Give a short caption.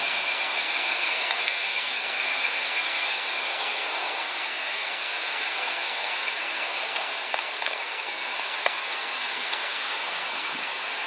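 Boeing 757 jet engines on approach and landing: a steady roar with a high whine that slowly glides down in pitch.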